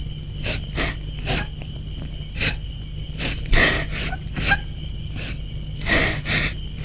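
Crickets trilling steadily in a high pitch, with short sharp clicks at uneven intervals, about two a second, over a low steady hum.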